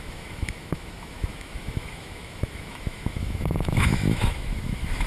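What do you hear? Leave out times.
Water lapping and gurgling against a small boat's hull, with a few isolated knocks.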